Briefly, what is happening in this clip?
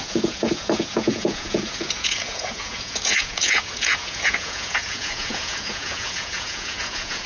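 Wooden pestle pounding garlic in a wooden mortar.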